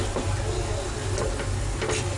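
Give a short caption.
A spatula lifting fried paneer cubes out of a frying pan, giving about five light clicks and taps against the pan and plate, over a faint sizzle of the hot oil and a steady low hum.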